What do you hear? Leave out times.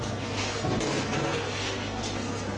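Kitchen clatter: scattered knocks and clanks of metal trays and utensils over a steady low hum.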